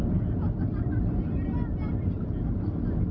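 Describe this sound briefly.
Boeing 737-700 cabin noise heard from a window seat over the wing during landing: a steady rush of airflow and the CFM56 engines on final approach.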